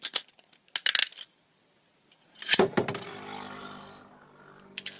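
A few sharp clicks, then, after a short pause, a fake Wing Pegasus Beyblade on its Eternal Sharp tip is launched into a plastic stadium. It lands with a clatter and spins with a steady whir that drops to a softer hum with an occasional tick.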